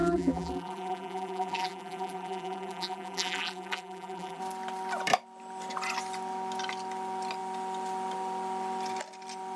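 Liquid pouring from a blender jar through a funnel into a glass bottle stops within the first second. After that, glass bottles and the funnel are handled with sharp clinks and clicks: a loud one about five seconds in and several near the end. A steady hum runs underneath.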